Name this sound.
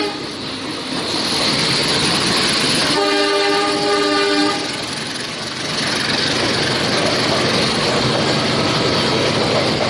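train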